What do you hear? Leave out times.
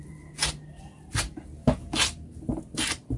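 A gloved hand pressing and patting soft potato dough flat on a plastic-wrap-covered board, making a run of crisp crinkly taps.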